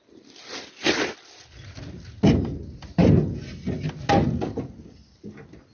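A wall-mounted mailbox being opened and handled: a rustle, then three thunks about a second apart.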